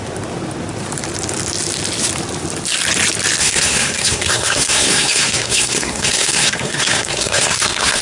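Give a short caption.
Hands squeezing, pressing and stretching fluffy slime, giving runs of many small pops and clicks, with quieter stretches between the clips.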